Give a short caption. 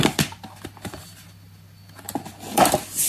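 Rustling and crinkling of paper being handled, a folded safety leaflet and packaging from a new mouse's box, with scattered sharp taps and clicks.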